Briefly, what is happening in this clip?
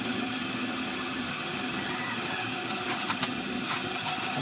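Metal lathe running with a steady hum.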